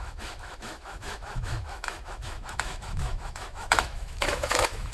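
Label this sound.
saw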